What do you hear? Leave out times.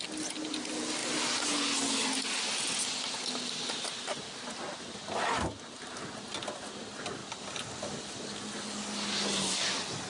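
Knocks, clinks and rattles of tools and gear being handled and unloaded from the back of a van.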